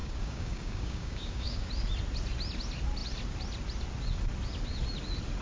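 A small bird calling: a quick series of short, high, arching chirps, about four a second, starting about half a second in and stopping near the end, over a steady low background noise.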